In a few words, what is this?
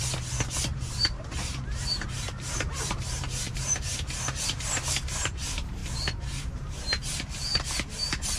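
scraping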